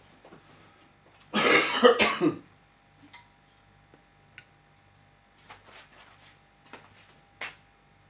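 A man coughing: one loud fit lasting about a second, about one and a half seconds in. It is a cough from a heavy cold.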